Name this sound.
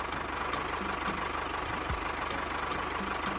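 tractor engine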